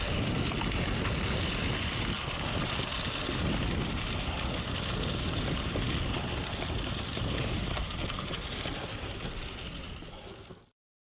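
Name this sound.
wind noise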